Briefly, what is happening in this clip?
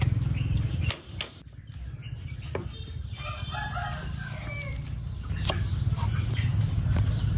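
A kitchen knife chopping spring onions on a thick wooden chopping block, giving sharp knocks.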